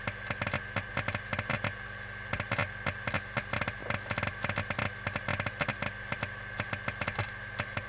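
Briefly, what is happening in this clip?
LaCie 500GB 3.5-inch external hard disk clicking and crackling rapidly and irregularly during a large data copy, the read/write heads seeking, over a steady high whine. The noise is like fire crackers.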